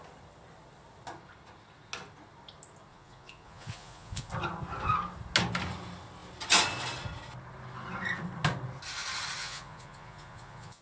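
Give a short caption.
Belt grinder grinding a steel knife blade.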